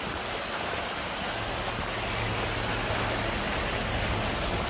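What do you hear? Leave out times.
Steady outdoor background noise with distant road traffic.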